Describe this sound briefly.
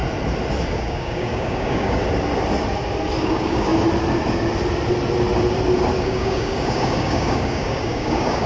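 JR East E233 series Chuo Line commuter train pulling out of the station, its traction motors whining and rising in pitch as it gathers speed. The running noise of the wheels on the rails grows steadily louder.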